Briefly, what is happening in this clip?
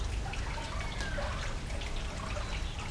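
Small garden fountain trickling and dripping steadily, with a low steady hum underneath.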